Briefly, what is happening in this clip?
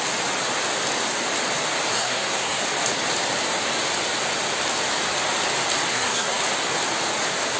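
Heavy rain falling steadily on a concrete yard, potted plants and trees, an even hiss with a few brief louder taps from single drops.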